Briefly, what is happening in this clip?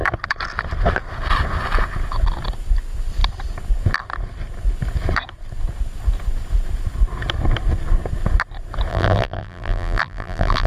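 Wind buffeting the microphone outdoors, a steady low rumble with many irregular clicks and knocks.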